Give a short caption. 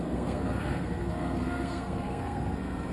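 A steady engine drone: a low rumble carrying several held tones that shift slightly in pitch, over a constant rushing background of wind and water.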